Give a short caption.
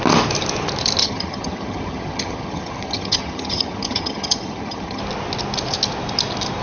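Clicks and knocks of hard plastic and metal Beyblade parts being handled and fitted.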